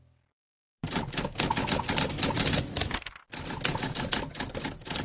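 Rapid, dense typing-like clicking that starts about a second in after a short silence. It runs in two stretches split by a brief break past the middle, and stops just before the end.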